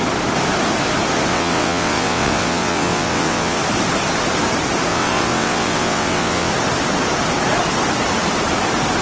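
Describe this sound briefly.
Whitewater rapid in a steep boulder-choked creek, rushing steadily as the water pours down a rock chute.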